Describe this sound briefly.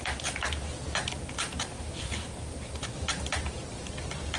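Yellow-orange acrylic paint being mixed in a plastic palette well.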